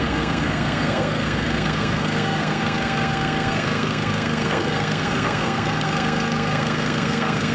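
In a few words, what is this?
forklift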